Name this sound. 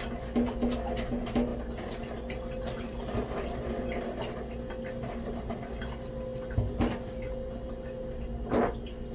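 water tap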